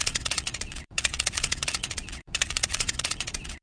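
Rapid, even mechanical clicking from a miniature grape-juice press's turning mechanism, cutting out briefly about every second and a half.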